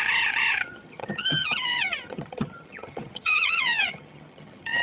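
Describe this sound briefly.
Keas calling as they play together: about five shrill calls, the first long and warbling, the others short and sliding down in pitch.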